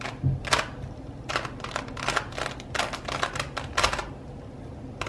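LanLan Diamond, a plastic 3x3 shape-mod twisty puzzle, clacking as its layers are turned in quick runs of moves. The clicks come in irregular clusters, with a short pause about four seconds in before a few more turns.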